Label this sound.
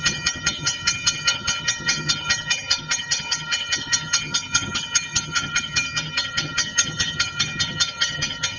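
crossing bell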